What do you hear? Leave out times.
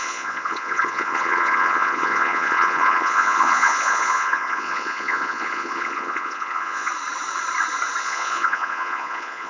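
Scuba diver breathing through a regulator underwater.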